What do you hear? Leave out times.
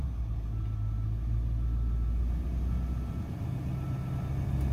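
Bus engine and drivetrain running while driving slowly, heard from inside the cab.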